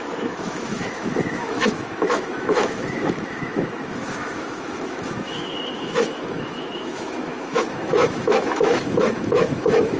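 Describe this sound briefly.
Hand scraper graining a raw, unbucked deer hide over a wooden post: quick repeated scraping strokes and clicks, sped up, over a faint steady hum.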